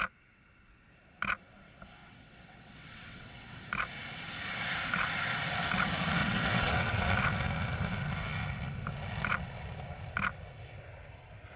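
A McDonnell Douglas F-15 Eagle's twin jet engines on the takeoff roll: a broad rushing rumble that builds over a few seconds, peaks in the middle and fades as the jet moves off. A few sharp single clicks stand out over it, twice near the start and twice near the end.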